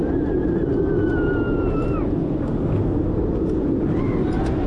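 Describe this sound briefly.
Tigris launched roller coaster train running over the track, with steady rumble and wind on the rider's camera. A high whine holds.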